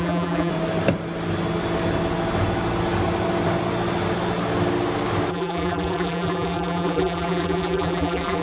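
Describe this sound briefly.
Hoover WDYN 11746 PG8 washer-dryer spinning its empty drum on its inverter motor: a steady whirring hum with several even tones over a smooth rush.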